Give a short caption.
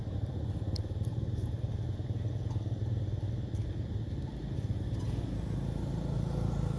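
Steady low rumble of an engine running, with a few faint sharp clicks.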